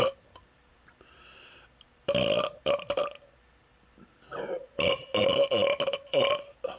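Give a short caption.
A man burping over and over.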